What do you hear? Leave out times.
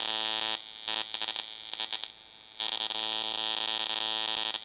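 A high-voltage arc from an ignition coil driven by a 555 timer and MOSFET, giving a loud buzz at the low drive frequency. The buzz runs in stretches.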